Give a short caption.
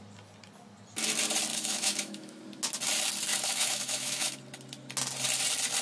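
Foil snack packet crinkling as a hand rummages inside it, in three long rustling stretches.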